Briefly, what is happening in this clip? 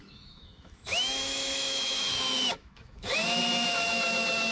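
A DeWalt cordless drill runs in two bursts against a wooden panel.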